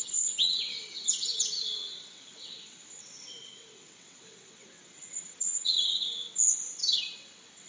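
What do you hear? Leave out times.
Small garden songbirds chirping and twittering, faint, in three bouts of quick high calls with short quiet gaps between.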